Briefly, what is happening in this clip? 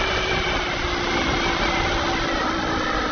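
Motorcycle running along a road, its engine under a heavy, steady rumble of wind on the microphone, with a few faint tones that drift slightly in pitch.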